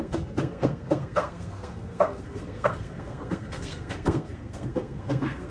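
Large knife cutting a tuna on a wooden chopping block, giving a series of short, sharp knocks at irregular intervals.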